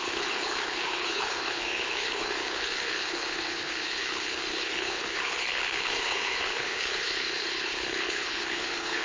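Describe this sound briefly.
Electric dog hair clipper switched on and running with a steady buzz as it trims a small dog's coat.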